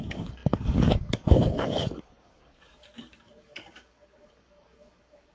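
Typing on a computer keyboard close to the microphone: a quick, dense run of keystrokes for about two and a half seconds, then a few faint clicks.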